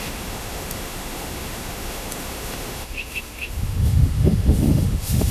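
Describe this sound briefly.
Outdoor lakeside ambience: faint birds chirping over a steady hiss.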